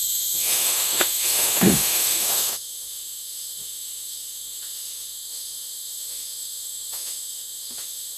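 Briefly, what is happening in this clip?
Rainforest insects keep up a steady high drone while fern fronds rustle, with several sharp snaps as they are grabbed and torn off for a bundle.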